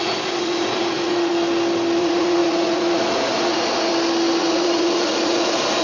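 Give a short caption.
Boeing 747's four jet engines at taxi power as the airliner rolls past close by.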